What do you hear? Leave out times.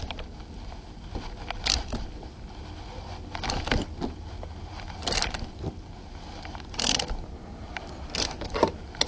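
Hand ratchet turning a cap-type oil filter wrench, clicking and clacking in irregular spurts as a snug oil filter on an outboard motor is worked loose.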